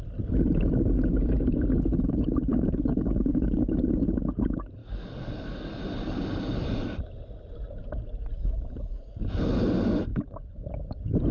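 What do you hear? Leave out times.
Scuba diver breathing through a regulator underwater.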